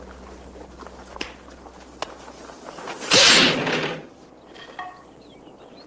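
A wooden board split by a karate punch: one sharp crack about three seconds in, trailing off over most of a second.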